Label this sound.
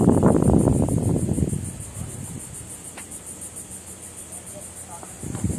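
insects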